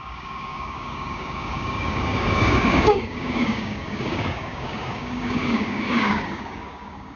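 Trenitalia Hitachi Rock (ETR 521) double-deck electric train passing through the station at speed. Its whine and rumble build as it approaches, and the pitch drops suddenly as the front passes about two and a half seconds in. Wheel-on-rail rumble with a run of repeated beats follows as the cars go by, then fades near the end.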